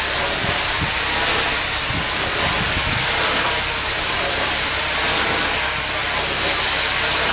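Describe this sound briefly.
Pressure-washer wand blasting water against a ribbed concrete wall: a loud, steady hiss of spray, with a low steady hum underneath.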